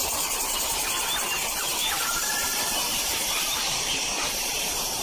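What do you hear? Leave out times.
Outdoor ambience with songbirds chirping and calling over and over.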